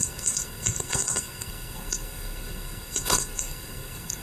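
Computer keyboard keystrokes as an IP address is typed into a terminal command. There is a quick run of clicks in the first second and a half, a single keystroke about two seconds in, and a louder cluster a little after three seconds as the command is entered.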